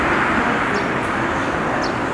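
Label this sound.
bird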